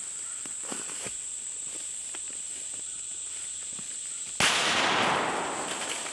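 A single shotgun shot about three quarters of the way through, a sudden crack that echoes away over a second and a half, taking down a fox squirrel in the treetops. Under it runs a steady high-pitched insect drone, with a small sharp click near the end.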